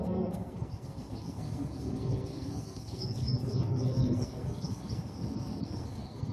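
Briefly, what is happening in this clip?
2012 Ford Mustang's 3.7-litre V6 through a Pypes cat-back exhaust accelerating.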